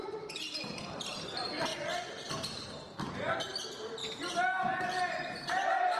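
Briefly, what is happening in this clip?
Basketball game on a hardwood court in a gym: a basketball bouncing repeatedly, with players' and spectators' voices throughout, echoing in the large hall.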